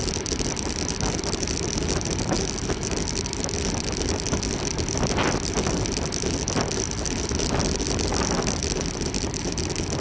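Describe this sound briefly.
Steady wind rush and road noise from a road bike ride, with wind buffeting the camera's microphone.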